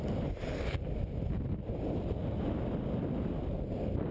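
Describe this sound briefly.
Loud, steady low rumble of wind blowing over the microphone while flying under a speed wing in strong wind, with a few brief dips.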